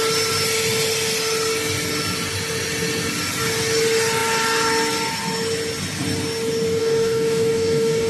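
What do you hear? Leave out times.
Factory machinery of a tyre-tread vulcanizing press line running: a steady electric-motor whine over a hiss, breaking off for a moment several times.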